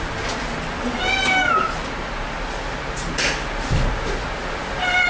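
Great Dane puppy whining twice, short high-pitched whines about a second in and again near the end. A single sharp knock comes between them, about three seconds in.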